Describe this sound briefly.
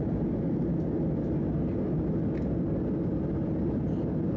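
Steady cabin noise of a Boeing 737-800 in flight: an even, low drone of airflow and its CFM56 jet engines, heard from inside the passenger cabin.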